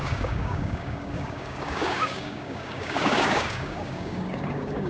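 Motorboat engine running with a steady hum, water rushing past the hull and wind buffeting the microphone. There are two louder rushes of water or wind, the bigger one about three seconds in.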